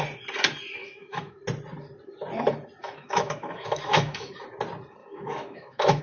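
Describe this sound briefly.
Irregular clicks and knocks of hard plastic parts as the drain-valve linkage of an Onida Lilliput semi-automatic washing machine is handled and hooked onto its last pin, over a faint steady hum. Moving the link to the last pin is meant to pull the drain valve open, so the tub that would not drain can empty.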